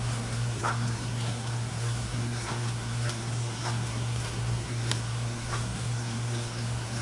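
A greyhound licking frozen dog ice cream out of a small cup: irregular small licking and smacking clicks, about one or two a second, over a steady low hum.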